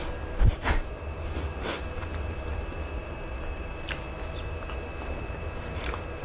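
A thump about half a second in, then a few short breath sounds and soft rustles of paper as the book is handled, over a steady low electrical hum.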